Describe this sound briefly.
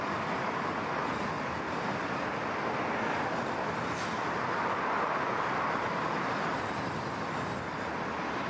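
Steady road noise of a car driving on city streets: tyres rolling on asphalt and wind, with other traffic around.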